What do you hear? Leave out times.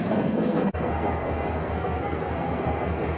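A freight train of covered hopper cars rolling past over the rails with a steady clickety-clack.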